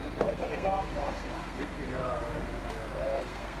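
Men's voices talking over a steady low rumble from a truck engine running.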